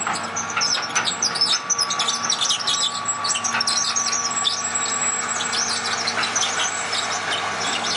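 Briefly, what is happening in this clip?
John Deere 200C LC excavator running, its John Deere 6068H six-cylinder diesel holding a steady drone, with rapid high squeaks and squeals from the steel-tracked undercarriage as it travels and turns.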